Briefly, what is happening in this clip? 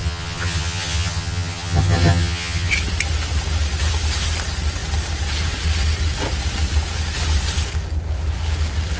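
Lamb shoulder chops and bacon-wrapped perogies sizzling on a charcoal grill: a steady crackle with small pops, over a steady low hum.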